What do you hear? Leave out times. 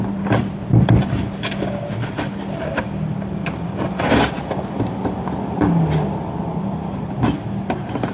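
Small plastic Lego parts clicking and tapping as fingers handle them and press them onto a minifigure and a baseplate.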